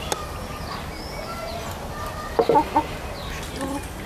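A domestic hen clucking, a quick run of short clucks about halfway through.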